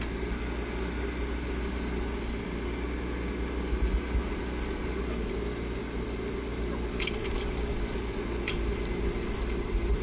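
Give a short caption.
Bobcat 418 mini excavator's diesel engine running steadily while the machine tracks along a dirt trail, with occasional short clanks and rattles.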